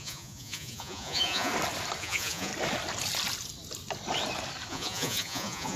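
Shallow muddy water sloshing and splashing as hands and a plastic bottle work in it, in uneven swells with small clicks.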